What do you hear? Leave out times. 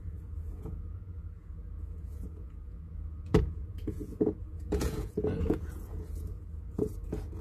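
Scattered knocks and rustles of vegetable pieces being set down and moved by hand on a plastic tray.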